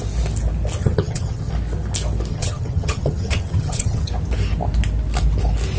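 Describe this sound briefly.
Close-up chewing and wet mouth sounds of eating chicken fried rice and chili chicken by hand, with many small crisp clicks throughout.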